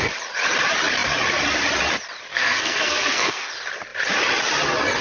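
Angle grinder's cutting disc cutting through the plastic top of an IBC tote, fast-forwarded and turned well down: a faint steady whine with high sweeps in pitch, broken off abruptly three times.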